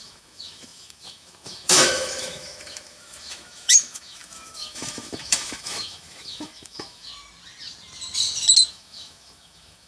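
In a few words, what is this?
lovebird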